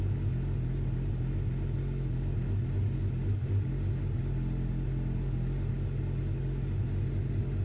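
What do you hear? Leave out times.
The freshly rebuilt inline-four engine of a 2006 Kawasaki Ninja ZX 600 runs at a steady idle.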